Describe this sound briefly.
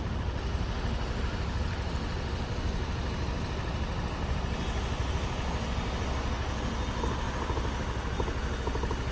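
Suzuki Address 125 scooter's single-cylinder engine idling steadily at a standstill, with a constant low rumble.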